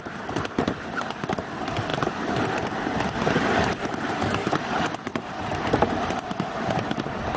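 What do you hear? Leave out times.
Ride-on miniature railway cars rolling along the track, their wheels and couplings giving a continuous rattle and clatter.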